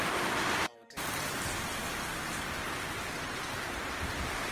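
Steady rain falling, an even hiss with no distinct drops standing out, broken by a brief moment of near silence about a second in.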